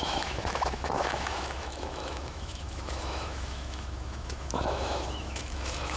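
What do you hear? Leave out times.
Dry twigs being handled and fed into a small wood-burning camp stove: scattered sharp clicks and light wooden knocks.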